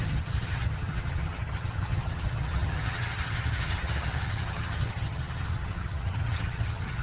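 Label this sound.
tractor engine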